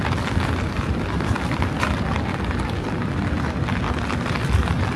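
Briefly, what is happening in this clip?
Steady hiss of rain and street ambience.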